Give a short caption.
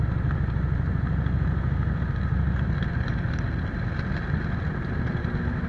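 Cruiser motorcycle engine running steadily at low parade speed, heard from the rider's seat, its note rising and falling gently with the throttle, with the rush of riding air over the microphone.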